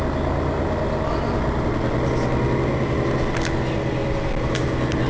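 Mercedes-Benz Citaro city bus's rear-mounted engine idling steadily while the bus stands at a stop, its low hum growing a little stronger about one and a half seconds in.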